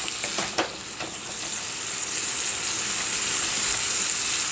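Boiled flat beans sizzling in hot oil in a pan while a wooden spatula stirs them. There are a few scrapes and knocks in the first second or so, then a steady sizzle that grows a little louder.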